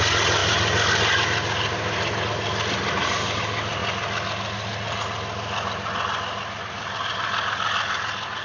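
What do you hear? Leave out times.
GE ES44DC diesel locomotive, pushing as the rear distributed-power unit of a freight train, passing with its engine droning steadily over the noise of wheels rolling on the rails.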